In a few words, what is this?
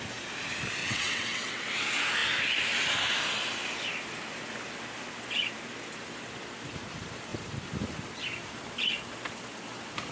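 rain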